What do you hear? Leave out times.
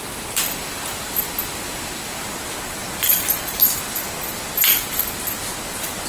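Plastic blister packaging handled by hand: several light, sharp clicks and crinkles over a faint steady hiss.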